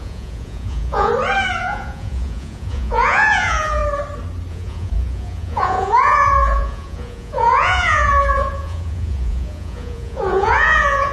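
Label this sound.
cat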